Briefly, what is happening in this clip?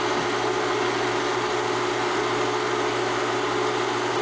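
8mm film projector running with a steady mechanical whir.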